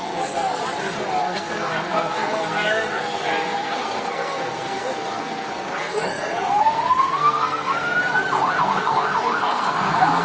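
Fire truck siren winding up in one rising wail about five and a half seconds in, then switching to a fast yelp near the end, over crowd chatter.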